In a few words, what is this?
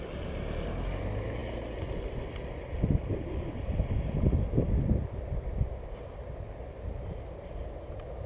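wind noise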